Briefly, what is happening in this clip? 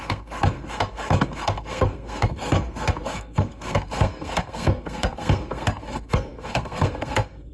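Plastic Pampered Chef Rapid-Prep Mandoline being pumped, its handle pushed down again and again to cut cucumber into thin julienne sticks.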